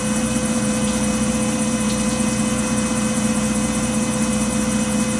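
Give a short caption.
Tormach 770 CNC mill cutting a Glock 35 steel slide with an end mill under flood coolant: a steady machine drone with constant whining tones from the spindle, coolant and cutting.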